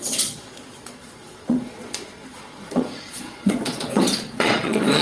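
A hydraulic toe jack being worked to let a heavy machine back down onto its skates: scattered clicks and metal knocks, a sharp click about half a second in and more of them in the last two seconds, with a brief hiss near the end.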